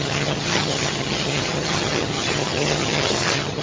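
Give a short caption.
Wind buffeting the microphone on the open deck of a boat under way, over the steady low hum of the boat's engine and the wash of the sea.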